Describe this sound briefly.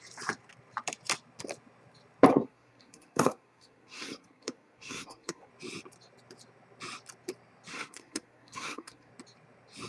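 Small sharp clicks and taps of metal tools and fingers handling a vintage Rolex watch movement, spaced irregularly, with a few louder knocks.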